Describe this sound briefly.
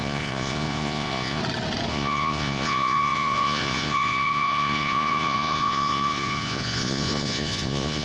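Engines of a wedding convoy of cars and motorbikes with horns honking.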